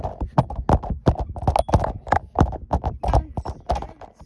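Rapid, irregular thumps and knocks close to the microphone, about three a second.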